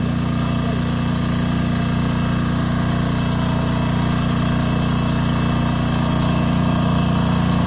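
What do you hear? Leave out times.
Walk-behind two-wheel tractor's engine running steadily as its rotary ridging attachment cuts through soil, a constant low hum.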